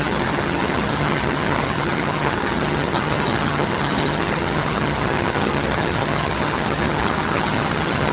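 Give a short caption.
Steady rushing of a swift-flowing creek, an even noise without distinct events.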